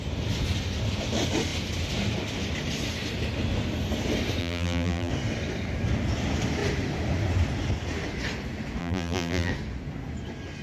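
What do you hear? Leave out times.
A double-stack intermodal freight train's loaded well cars rolling past close by: a steady heavy rumble with the rapid clickety-clack of wheels over the rails.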